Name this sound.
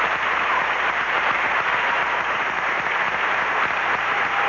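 crowd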